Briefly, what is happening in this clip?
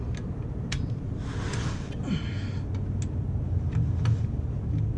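Ratchet and torque wrench working the starter's mounting bolts: scattered metallic clicks and clinks of socket and tools.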